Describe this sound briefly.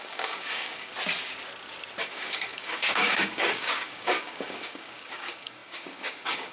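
Scattered knocks, clicks and rustling of a person moving about a workshop and handling things.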